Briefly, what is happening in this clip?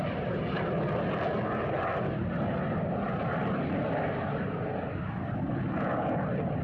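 Eurofighter Typhoon's twin Eurojet EJ200 turbofans running loud and steady through a display manoeuvre, with tones sliding in pitch as the jet moves.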